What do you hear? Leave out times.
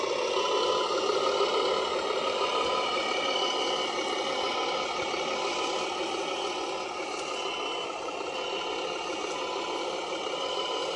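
RC truck sound unit playing a diesel truck engine through its small speaker. The engine note rises and falls with the throttle, and a short high beep repeats quickly and steadily, like a reversing warning.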